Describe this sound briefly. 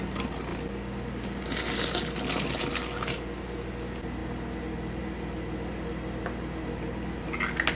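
Kitchen baking work in a glass mixing bowl over a steady low hum.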